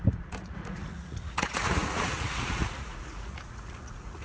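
A scuba diver in full gear jumping feet-first off a sailboat's stern into the sea. There is a sudden splash about one and a half seconds in, then a second or so of churning, fizzing water that dies away, with a short knock near the start.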